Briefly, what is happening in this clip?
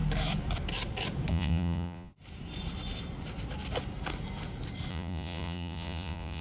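A small stiff-bristled brush scrubbing rapidly against the edge of a phone's mid-frame to clean it: a steady run of quick scratchy strokes that cuts off abruptly a few times.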